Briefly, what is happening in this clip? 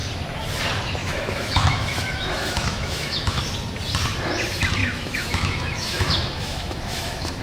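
Irregular soft thumps and footsteps of a person letting go of a pull-up beam and moving about under it, with a few faint short high chirps between them.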